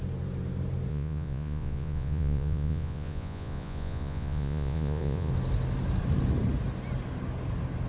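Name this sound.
engine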